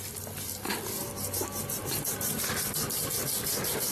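Palm scrubbing a gritty crushed-aspirin paste in circles over the back of a hand: a scratchy rubbing in quick, even strokes, several a second, that grows louder from about a second in.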